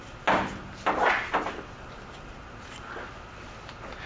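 Plastic water hose adapter and garden hose being handled: a few short knocks and scrapes in the first two seconds.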